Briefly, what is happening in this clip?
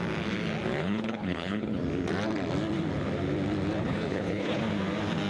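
Several motocross bike engines revving together, their pitch rising and falling over and over as the riders open and close the throttle and shift through the turns.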